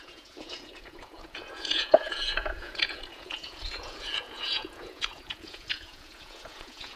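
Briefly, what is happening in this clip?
Close-up wet chewing and lip-smacking of a person eating pork ribs and rice by hand, many small moist clicks and smacks.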